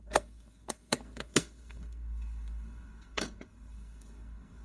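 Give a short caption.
Clear plastic tarantula enclosures being handled and set down, giving a scattered series of sharp plastic clicks and knocks over a low handling rumble.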